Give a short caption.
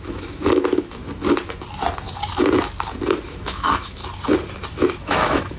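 Close-miked crunching and chewing of hard ice chunks.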